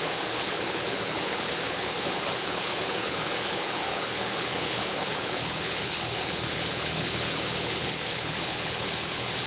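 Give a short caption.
High-pressure washer spray striking a John Deere combine harvester: a steady hiss of water jet and splashing, with a steady low hum underneath.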